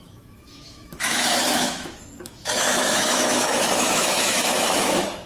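Electric drive motors of a small homemade RF-controlled robot car running in two bursts, a short one about a second in and a longer one of about two and a half seconds, as the car drives and turns on a stone floor.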